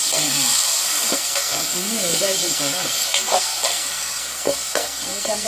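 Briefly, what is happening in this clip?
Metal spoon stirring wild mushrooms and tomatoes in a metal pot over a steady sizzle of frying.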